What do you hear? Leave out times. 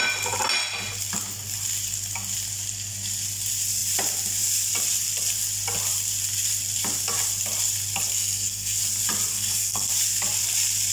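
Shredded chicken breast sautéing in a frying pan: a steady sizzle, with a wooden spatula scraping and tapping the pan as the chicken is stirred.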